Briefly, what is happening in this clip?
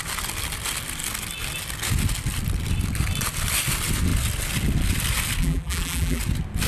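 Plastic courier mailer bag crinkling and rustling in the hands as it is pulled open, in many short irregular bursts, over a steady low rumble.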